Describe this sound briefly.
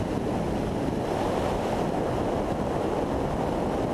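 Steady wind rush buffeting the microphone of a camera on a motorcycle moving at road speed, with the bike's running noise blended into it.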